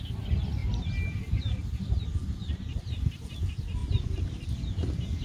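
Many small birds chirping in quick, short high notes, over a steady low rumble.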